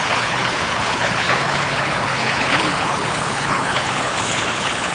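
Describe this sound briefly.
Steady outdoor ambience: an even, wind-like hiss with a faint low hum underneath.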